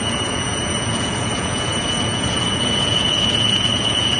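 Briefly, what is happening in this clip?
Zayer milling machine's cutter machining a metal block.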